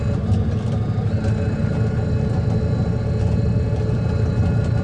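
Fishing trawler's diesel engine running steadily under way, a low drone with a few short clicks now and then.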